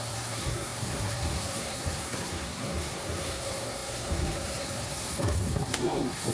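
Boat running through choppy sea: wind buffeting the microphone and water rushing and splashing against the hull, with a steady hum that drops away about five and a half seconds in.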